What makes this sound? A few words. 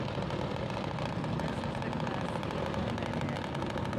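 racing lawnmower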